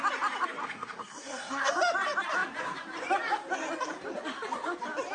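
A group of people laughing and chattering over one another, several voices at once.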